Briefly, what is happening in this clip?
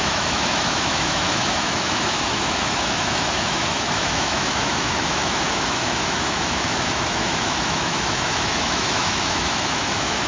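Turbulent, silt-laden floodwater rushing steadily through the open sluice gates of an irrigation canal regulator, with a continuous loud churning rush of water.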